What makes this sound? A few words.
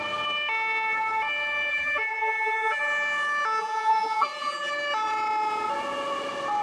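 ambulance siren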